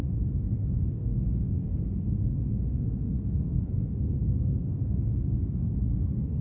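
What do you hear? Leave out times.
Airbus A330-200 cabin noise during the climb after takeoff: a steady, loud, low rumble of the jet engines and airflow heard from a window seat, with no change in pitch or level.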